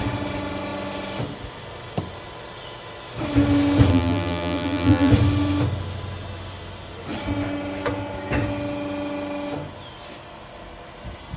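Şahinler Makine hydraulic press forming clay hookah bowls, its drive running in spells with a steady whining tone. The tone comes on three times, about two and a half seconds each, with a lower hum and a few sharp clanks of the press in between.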